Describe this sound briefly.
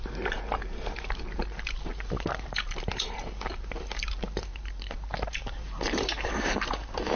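Close-miked biting and chewing of oily braised pig intestines: a steady run of wet mouth clicks and smacks.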